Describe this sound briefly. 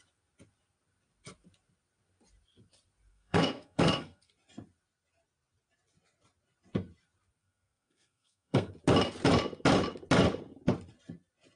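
Mallet blows knocking pine beehive-box panels together at their finger joints, in bursts of quick knocks with pauses between.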